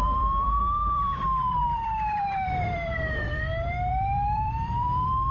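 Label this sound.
siren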